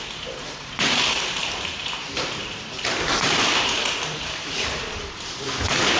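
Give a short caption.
Boxing gloves landing punches during sparring.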